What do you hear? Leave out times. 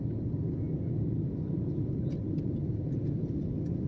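Steady low roar inside a jet airliner's cabin in flight: engine and airflow noise, unchanging throughout.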